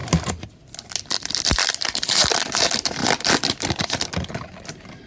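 Foil wrapper of a Bowman baseball card pack being torn open and crinkled. The crackling starts about a second in, has a sharp snap early on, and dies away about a second before the end.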